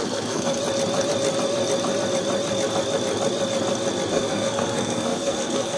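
Brother XL-6053 household sewing machine stitching through denim at a steady speed: a steady motor whine over the fast clatter of the needle.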